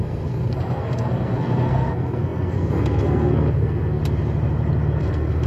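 Freightliner Coronado's Detroit Diesel Series 60 12.7-litre diesel engine running at low revs while the tractor reverses slowly, heard from inside the cab. It is a steady low rumble that grows slightly louder, with a few faint clicks.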